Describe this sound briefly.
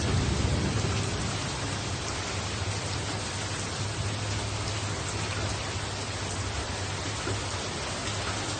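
Steady rain falling on leaves.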